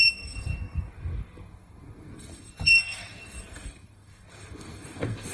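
Video intercom indoor monitor giving key-press beeps as its buttons are pressed: two short, high single-pitch beeps about two and a half seconds apart.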